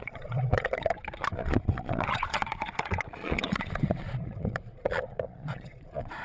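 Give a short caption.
Shallow seawater sloshing and splashing at the surface, heard from right at the waterline, full of irregular sharp clicks and pops of bubbles and small waves.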